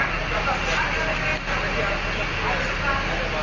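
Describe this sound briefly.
Indistinct conversation among several people, over a steady low hum from an idling bus engine.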